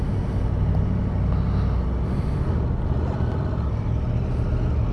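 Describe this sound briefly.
Aprilia Tuono V4 1100's V4 engine running steadily at low revs while the motorcycle rolls slowly in first gear.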